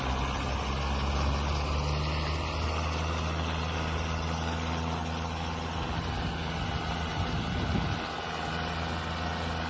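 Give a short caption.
Mahindra Arjun Novo 605 DI tractor's diesel engine running hard under load as it tows a stuck bus through sand.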